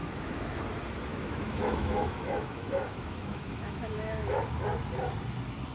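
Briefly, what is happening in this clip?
Low steady rumble of an idling police car engine, with faint, indistinct voices talking a short way off a few times.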